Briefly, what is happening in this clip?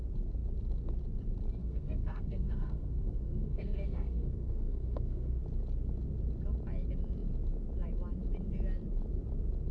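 A car's steady low road and engine rumble, heard from inside the cabin while driving.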